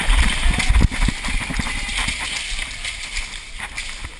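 Running footsteps on a hard warehouse floor, with gear jostling: irregular heavy thuds, strongest in the first second or so, then easing off.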